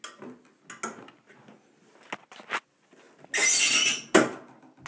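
Close handling noise: plastic squeaking, rubbing and clicking, with a louder scraping rub about three and a half seconds in that ends in a sharp click.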